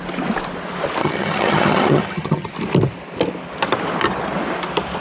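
Water sloshing and lapping around a small wooden sailing kayak in shallow water, with a series of sharp knocks and splashes starting about one and a half seconds in.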